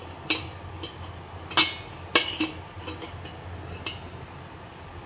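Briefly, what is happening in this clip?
A metal ladle clinking against the side of a stainless steel cooking pot as the kolak is stirred.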